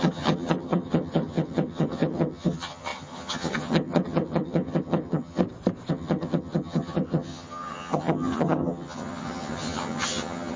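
Rapid tapping of a wooden tool handle pounding the folded newspaper base of a paper seed pot, formed over a cardboard tube, down against a wooden table to press it tight. The taps come about five half a second in two runs with a short pause between them, and stop about three-quarters of the way through.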